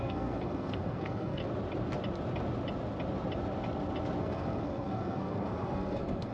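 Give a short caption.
Steady noise inside a Volvo semi truck's cab at highway speed in heavy rain: the engine running, tyres on the wet road and rain on the truck.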